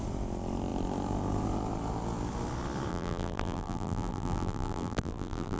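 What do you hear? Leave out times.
Motorcycle engine running under way, its pitch slowly rising and falling with the throttle.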